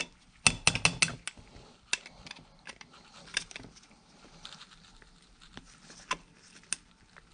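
Needle-nose pliers working a small steel retaining clip onto the parking-brake lever pin of a drum brake shoe, pressing against a wavy washer: a quick cluster of sharp metallic clicks about a second in, then single clicks and small scrapes every second or so.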